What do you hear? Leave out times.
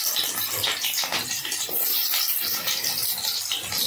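Sliced onion and green chillies sizzling and crackling in hot oil in an iron kadhai.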